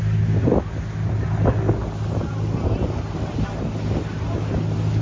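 Boat engine running with a steady low drone, water splashing against the hull and wind buffeting the microphone.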